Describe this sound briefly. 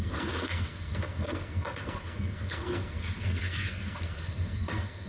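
Clicks and knocks of a Roomba's plastic chassis and screwdrivers being handled on a tabletop, over a steady low hum.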